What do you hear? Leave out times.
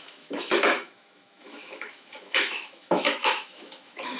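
Steel bar clamps clattering and clicking as their sliding jaws are shifted along the bars and tightened onto a glued-up plywood part, with several sharp metal-on-wood knocks.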